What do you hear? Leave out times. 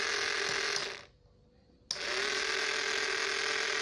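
Small DC electric motor of a homemade wired cardboard model car running with a loud, steady whine.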